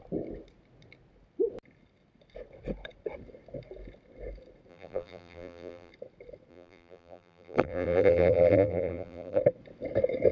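Muffled water sloshing and gurgling around the camera, with a few sharp knocks, one near the start and one about one and a half seconds in. The water noise gets much louder from about seven and a half seconds in.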